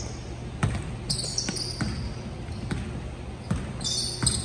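Basketball being dribbled on a gym court, with several sharp bounces about a second apart and short high squeaks twice.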